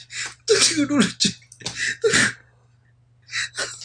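A man laughing helplessly in a string of breathy bursts. About a second in, one burst carries a high, squeaky voice that slides down in pitch. There is a short pause near the end before two more bursts.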